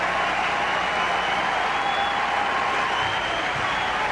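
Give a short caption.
A large concert-hall audience applauding steadily.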